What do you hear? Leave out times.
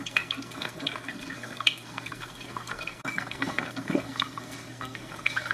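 Drip coffee maker brewing: coffee trickling and dripping from the brew basket into the glass carafe through a paper napkin used as a makeshift filter, with irregular small ticks and sputters. A steady low hum runs underneath.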